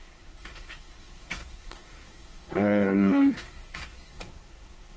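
Scattered computer keyboard keystrokes clicking as a line of text is deleted and retyped. About three seconds in, a person's held hesitation sound lasts under a second and is the loudest sound.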